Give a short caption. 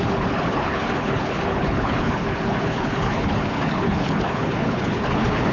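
Low, steady drone of a harbour tug's and a cruise ship's engines while they manoeuvre.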